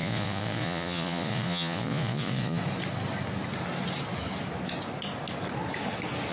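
A child eating rice with her fingers close to the microphone: short wet mouth clicks and smacks of chewing, with a cluster of louder ones about one and a half to two and a half seconds in, over a low steady hum.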